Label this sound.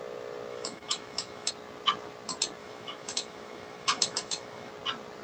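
computer mouse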